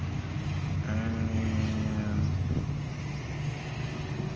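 Motor vehicle engine noise, a steady low drone, with a higher steady tone joining it for about a second and a half about a second in.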